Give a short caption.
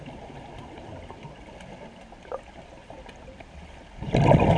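Scuba diver breathing through a regulator underwater.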